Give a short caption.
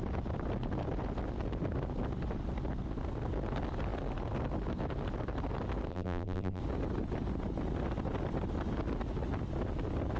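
Steady wind noise buffeting the microphone of a touring motorcycle cruising at highway speed, with the bike's running and road noise underneath. The noise is heaviest in the low end and holds even throughout.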